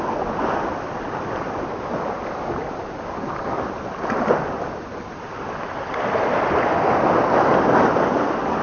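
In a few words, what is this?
waves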